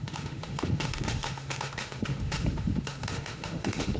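Paintball markers firing: an irregular volley of sharp pops, several a second, over a low rumble.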